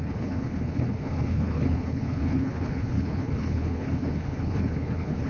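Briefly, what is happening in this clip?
Small passenger boat's engine running steadily under way, a loud, even low drone heard from on board.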